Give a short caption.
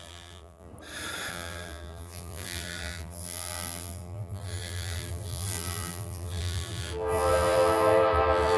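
Railroad grade-crossing bells clanging in a steady rhythm as a Norfolk Southern freight locomotive approaches.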